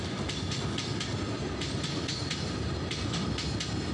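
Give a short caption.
Freight train of steel hopper and box wagons rolling steadily past close by: a continuous rumble with a rapid clickety-clack of wheels over the rail joints.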